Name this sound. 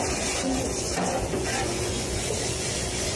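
dishwashing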